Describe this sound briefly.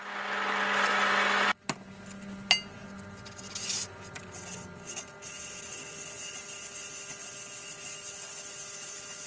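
Harrison M300 lathe running with a faint steady hum and several steady tones while the tool faces the top of a bolt.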